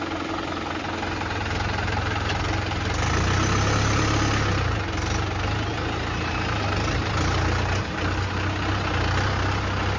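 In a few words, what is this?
tractor engine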